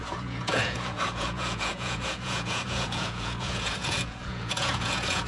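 A screed board being worked back and forth over wet concrete, levelling it off with quick rasping scrapes of about four strokes a second, with a short pause just past the middle. A steady low machine hum runs underneath.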